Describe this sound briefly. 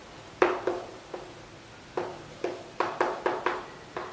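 Chalk tapping and scraping on a blackboard as Japanese characters are written by hand: quick, irregular strokes.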